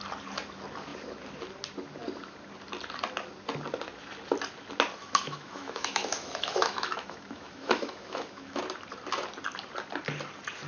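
Two people biting and chewing candy apples: the hard sugar coating cracking and the crisp apple flesh crunching, heard as scattered short crackles and clicks.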